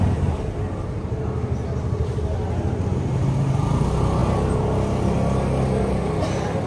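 Street traffic: a motor vehicle's engine running close by, a low hum that grows louder about three and a half seconds in and eases near the end.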